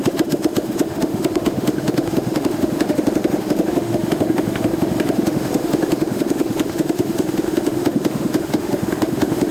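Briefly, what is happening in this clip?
Fiat 126p 650 cc air-cooled two-cylinder engine running steadily with its timing cover off and a worn, stretched timing chain turning.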